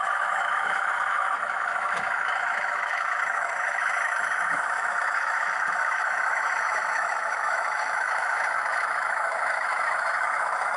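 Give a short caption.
Model locomotive's sound decoder playing a Class 37 diesel engine through its small onboard speaker, running steadily.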